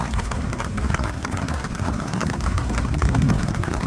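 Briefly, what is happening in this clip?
Steady rain falling during a thunderstorm, with low rumbles of thunder rolling in several times.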